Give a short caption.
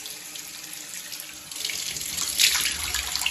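Bathroom sink tap running while water is splashed onto the face in handfuls, rinsing off a clay mask.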